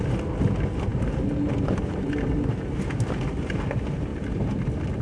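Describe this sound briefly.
A vehicle driving along a bumpy dirt track, with a steady engine and rolling rumble and occasional sharp knocks and rattles from the bumps.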